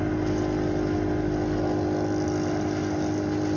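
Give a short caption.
Bandit Intimidator 12XP wood chipper with its 120 hp Cat diesel engine running, a loud steady drone, as pine brush is fed into it and chipped.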